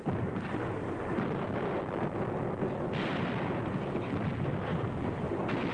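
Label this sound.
gunfire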